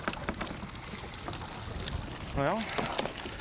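Water pouring and dripping off a hoop net as it is hauled out of a river over a boat's side, with scattered short clicks and knocks from the net.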